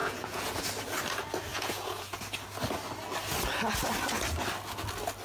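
Retail packaging crackling and clicking as it is pried and pulled at by hand, an irregular run of small cracks and rustles, with a brief vocal sound about three and a half seconds in.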